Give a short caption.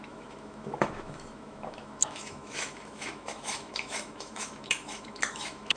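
Close-miked eating sounds.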